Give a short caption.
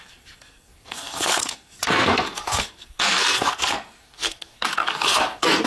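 Phone unboxing: cardboard and plastic packaging being torn, slid and handled in a quick run of scrapes, crinkles and taps.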